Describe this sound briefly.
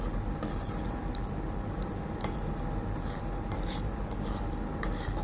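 Metal slotted spoon stirring cashews and almonds frying in ghee in a nonstick kadai, with frequent short scrapes and taps against the pan over a low sizzle.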